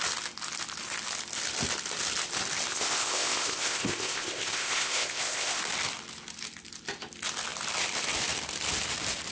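Thin clear plastic packaging bag crinkling as it is pulled open by hand and slid off a rolled canvas and small kit bags. The crinkling is dense and continuous, easing briefly about two-thirds of the way through.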